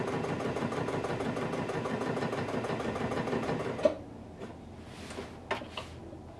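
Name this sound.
sewing machine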